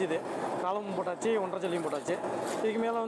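People talking, with a few short clicks.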